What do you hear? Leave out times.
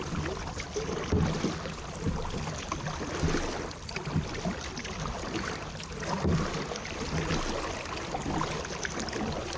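Kayak being paddled: steady splashing and lapping of water around the paddle and hull.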